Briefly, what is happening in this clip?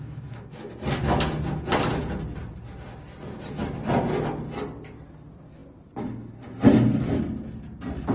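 A flat steel hand scraper scraping old gooey tar sealer off bare sheet-metal cab panels in repeated rough strokes.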